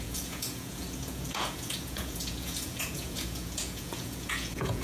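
Light clicks and taps of a spoon and a reusable plastic coffee filter against a metal coffee tin as ground coffee is spooned in, with one sharp click about one and a half seconds in.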